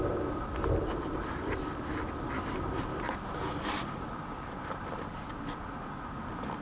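Scratchy rubbing and small clicks from a handheld camera being moved about, with one sharp click about three seconds in, over a steady background hiss.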